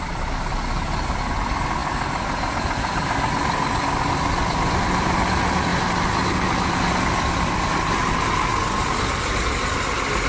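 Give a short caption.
Scania tractor unit's diesel engine running at low revs as the truck, hauling a three-trailer tritrem tank combination, creeps forward and grows louder as it draws near.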